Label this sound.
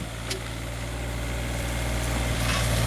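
excavator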